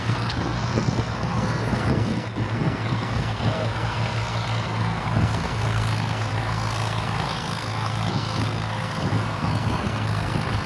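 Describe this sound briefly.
Vintage Caterpillar diesel crawler tractor running steadily under load, with a constant low engine note as it drags a levelling blade across rough ground. Other old diesel machinery runs in the background.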